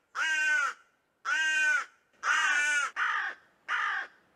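Recorded carrion crow caws: a series of drawn-out caws, about one a second. From about the middle they come faster and overlap.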